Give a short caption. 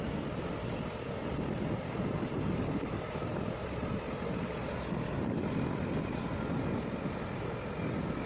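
Steady low rumble of a boat engine with wind buffeting the microphone, swelling and easing.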